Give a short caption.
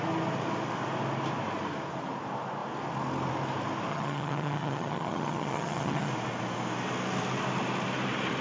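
Kubota MU5702 57-horsepower diesel tractor engine running steadily under load as it pulls a disc plough through dry, lumpy soil.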